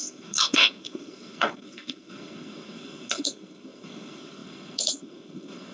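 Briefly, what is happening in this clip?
Scattered sharp clicks of computer controls, about ten in all, several in quick pairs, over a low room hum.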